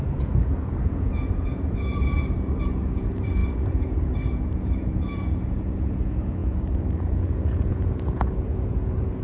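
Leonardo AW109SP twin-turbine helicopter heard from a distance as it climbs away: a steady low rumble with a steady drone of engine tones. Short high tones come and go during the first half.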